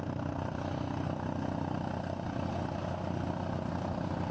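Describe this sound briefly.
Single-engine light propeller plane running its piston engine at takeoff power as it rolls down the runway.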